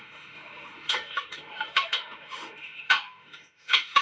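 Steel tyre lever clinking against a tractor's front wheel rim as the tyre is levered by hand, about five sharp metallic strikes spread over the few seconds.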